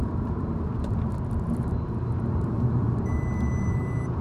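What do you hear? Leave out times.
Audi S3 saloon's turbocharged four-cylinder engine and road noise heard from inside the cabin while driving.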